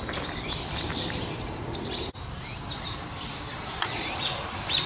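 Outdoor woodland ambience with birds giving short, high, downward-sweeping chirps now and then. A single sharp click about four seconds in is the loudest sound.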